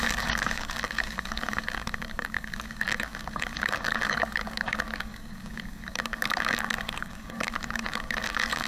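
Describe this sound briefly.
Rain striking the windshield and body of a moving car, heard from inside the cabin: a dense crackle of drop impacts over road noise.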